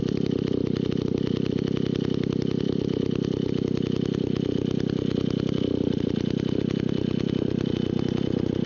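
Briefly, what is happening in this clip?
Alpinia 120 Pro two-stroke chainsaw engine idling steadily.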